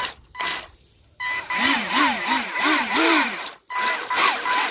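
A homemade RC boat's four brushed 180 electric motors are throttled in three short blips, then run hard with the propeller churning and spraying water while the boat is held in place. The pitch rises and falls several times as the throttle is worked, there is a steady high whine, and the motors cut out briefly about three and a half seconds in.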